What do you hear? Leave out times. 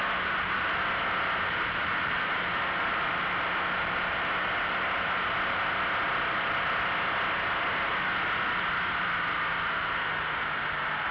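Toyota GT86 driven on a winding mountain road: a steady rush of wind and road noise over its low-mounted camera, with the car's flat-four engine underneath.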